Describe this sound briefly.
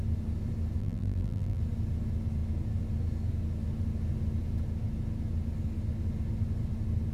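Heavy diesel truck engine running steadily, a low even rumble that does not change.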